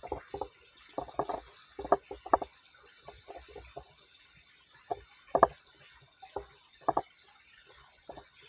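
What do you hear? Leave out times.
Footsteps crunching and scuffing on a steep dirt and leaf-litter bush track: irregular, uneven steps with some louder scrapes.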